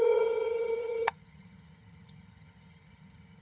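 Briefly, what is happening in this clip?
Telephone ringback tone on a call.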